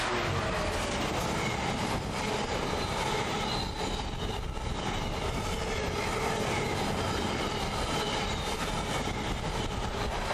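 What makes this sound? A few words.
freight train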